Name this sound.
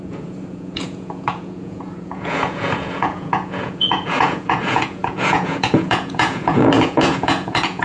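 spoon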